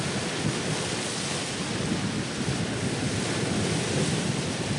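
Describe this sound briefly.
Ocean surf and wind in a steady wash of noise.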